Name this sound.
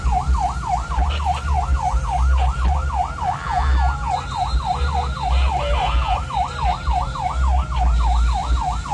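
ambulance siren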